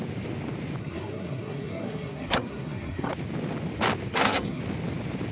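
Strong wind buffeting the microphone, a loud steady rumble, with a few sharp pops from gusts hitting the mic around the middle.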